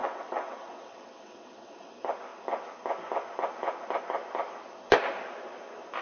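Distant fireworks and firecrackers popping: a few scattered pops, then a rapid run of about four pops a second, then one sharp, much louder bang near the end.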